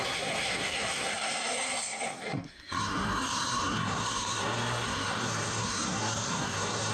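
Cordless impact wrench hammering on the car's K-member (subframe) bolts to break them loose; it stops for a moment about two and a half seconds in, then runs steadily again.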